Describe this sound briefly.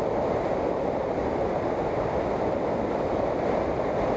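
Steady wind rush over the microphone of an action camera on a moving motorcycle, with motorcycle and road noise underneath.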